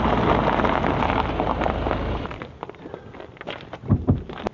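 Estate car's tyres crunching over loose gravel as it rolls in and comes to a stop, with the engine rumbling low; after about two and a half seconds this fades into lighter crunching footsteps on the gravel and a few knocks.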